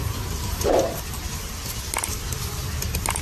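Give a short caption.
Clatter of metal utensils at a street-food grill: a few light clicks and a dull knock.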